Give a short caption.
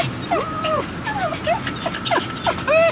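Poodles whining and whimpering, a rapid run of short high whines that rise and fall in pitch: distress at being left behind by their owner.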